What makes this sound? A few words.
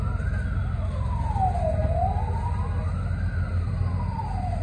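siren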